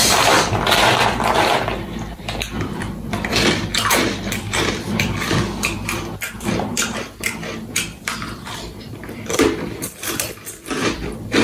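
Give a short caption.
A hand mixing dry, crunchy galeta (oven-dried bread rusk pieces) with ketchup in a plastic tub, giving a dense crackling and clicking.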